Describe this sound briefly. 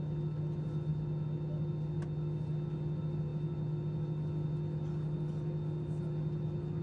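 An Airbus A320-214's CFM56-5B engines idling, heard from inside the cabin: a steady drone made of two low hums and a faint high whine, with no change in power.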